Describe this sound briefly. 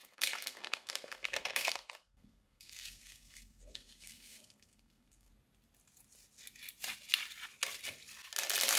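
Small plastic beads and pearls pouring out of a plastic piping bag into a plastic bowl, a dense rattling patter with crinkling of the bag.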